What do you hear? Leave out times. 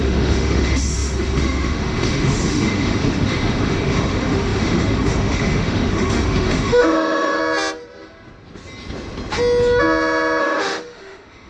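Train rolling along the track, heard from a caboose: a steady rumble of wheels on rail with light clicking.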